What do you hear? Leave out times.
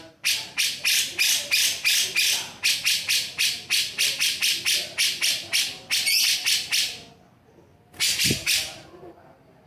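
Grey-cheeked bulbul (cucak jenggot) giving its harsh, rapid chattering 'beset' call.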